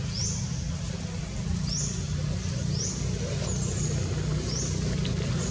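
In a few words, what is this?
animal chirp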